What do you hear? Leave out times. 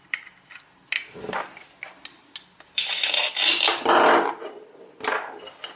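Plastic toy knife cutting velcro-joined plastic toy fruit apart: several rasping rips of hook-and-loop fastener tearing.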